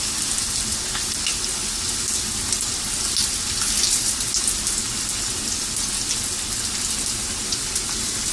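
Hot oil sizzling and crackling steadily around chickpea falafel balls deep-frying at medium heat, with a louder click about three and a half seconds in.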